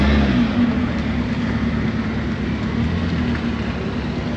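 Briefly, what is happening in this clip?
A motor vehicle's engine running steadily.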